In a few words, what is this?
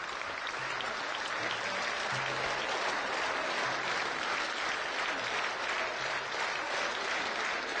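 audience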